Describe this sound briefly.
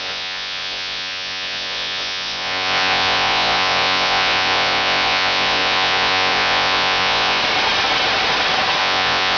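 Air carbon arc gouging torch: a steady hiss of compressed air.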